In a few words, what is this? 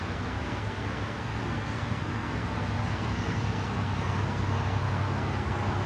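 traffic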